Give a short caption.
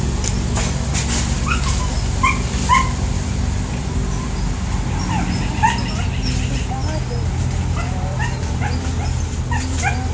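A dog giving short, scattered whimpering yips, each a brief rising cry.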